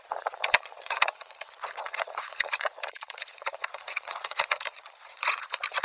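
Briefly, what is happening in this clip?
Plastic refrigerator door shelves being handled and fitted onto the door liner: a run of light plastic clicks, knocks and rattles.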